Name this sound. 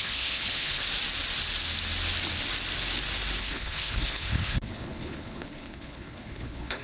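frying food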